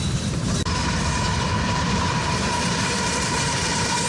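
Freight cars rolling past, then, after a cut about a second in, a pair of CSX GE Evolution-series (GEVO) diesel locomotives passing at the head of a tank train. The locomotives' engines rumble under a steady high whine.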